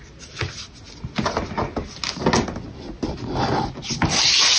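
Hands handling a stitched leather strap with a metal grommet through it, making soft rubbing and small clicks, with a louder brushing rub near the end.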